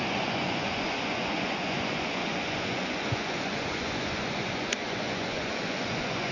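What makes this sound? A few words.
river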